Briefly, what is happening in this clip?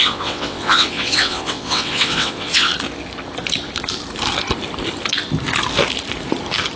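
Close-miked eating sounds: crisp fried chicken coating crunching under repeated bites, with wet chewing in between and many sharp crunches throughout.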